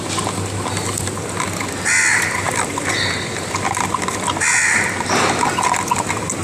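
Two harsh crow caws, about two and a half seconds apart, over small clicks and licking from a dog eating out of a bowl.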